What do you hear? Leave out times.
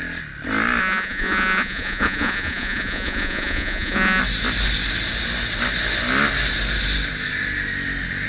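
Kawasaki KX250F four-stroke single-cylinder dirt bike engine revving up and down through the throttle while being ridden.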